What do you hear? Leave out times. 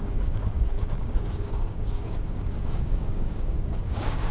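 Oil painting being worked by hand: a run of short, irregular scraping and rubbing strokes of a painting tool on a surface, over a steady low rumble.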